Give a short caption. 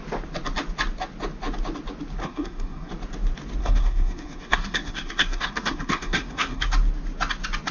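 Wooden stylus scratching the black coating off a scratch-art page in many quick, short strokes.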